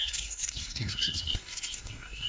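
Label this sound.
birds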